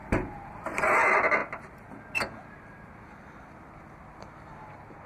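Utility-bed side compartment door being shut and latched: a few sharp metal clicks from the latch and handle, and a loud rattling clatter about a second in. After that only a steady low outdoor background.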